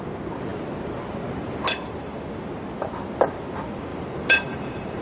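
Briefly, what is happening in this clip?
Two 20 kg competition kettlebells knocking together as they are swung and cleaned into the rack, giving four sharp metallic clinks that ring briefly, over a steady background hum.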